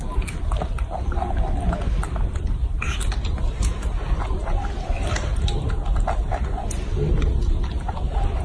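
Baby macaque biting and chewing a peeled orange: irregular short wet clicks and smacks over a low steady rumble.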